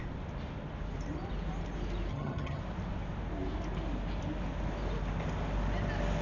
Liebensteinerstr., Marzahn, Berlin, Deutschland - flagpol at supermarket, ambience
Berlin Marzahn, residential area, street ambience on a sunday afternoon, a flag pol squeaks, some distant voices
(SD702, AT BP4025)